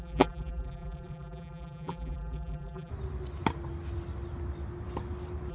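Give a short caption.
Tennis rally.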